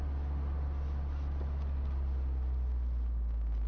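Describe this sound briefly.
Roadster's engine and road noise heard from inside the car while driving: a steady low drone under a haze of wind and tyre noise.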